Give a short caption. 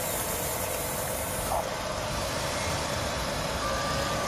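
Electric motors of a Huina 1593 RC excavator whining as the boom, arm and bucket move and the cab swings. The whines are steady tones that switch on and off several times.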